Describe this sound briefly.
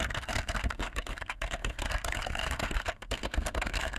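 Fast typing on a membrane keyboard.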